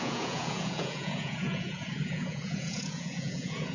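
Car driving, heard from inside the cabin: a loud rushing noise for about the first second, then a steady low engine and road hum.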